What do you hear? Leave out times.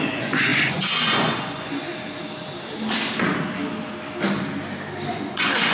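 Several short, sharp bursts (forceful breaths and clinks of the bar and bumper plates) as a lifter performs clean pulls with a 95 kg barbell, over a low steady background of gym voices.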